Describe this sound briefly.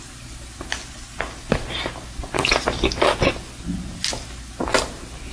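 Close-miked eating sounds of a mouthful of sushi roll.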